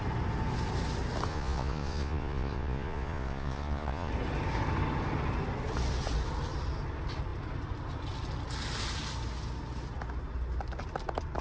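Kenworth T680 semi-truck's diesel engine idling, heard as a steady low rumble inside the cab, with a few light clicks and rustles of handling near the end.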